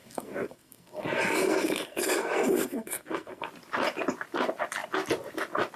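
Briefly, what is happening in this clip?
Close-miked chewing and biting of a person eating: a dense run of quick, wet, irregular mouth clicks.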